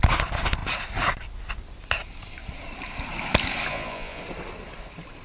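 Mountain bike riding through a shallow stream ford close by, its wheels throwing up splashing water, loudest about three and a half seconds in with a sharp knock as the spray hits, then the wheels sloshing on through the water.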